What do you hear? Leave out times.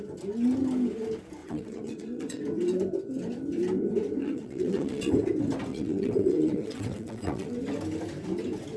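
Racing pigeons cooing continuously, many overlapping rolling coos.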